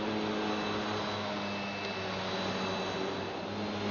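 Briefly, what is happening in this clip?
Vacuum cleaner motor running on carpet.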